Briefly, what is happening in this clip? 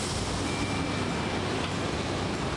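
4x4 SUV fording a shallow river, its wheels pushing through the water in a steady, even rush of splashing.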